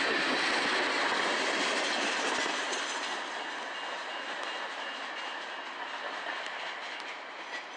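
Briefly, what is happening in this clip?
Tank cars of a CSX manifest freight train rolling past close by: steel wheels clacking over rail joints, with a faint high wheel squeal.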